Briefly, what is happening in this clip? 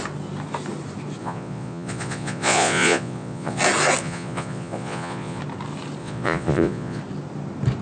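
Zipper of a small zippered lens carrying case being pulled in a few short zip strokes, with scattered clicks and taps of small items being handled and set down on a table.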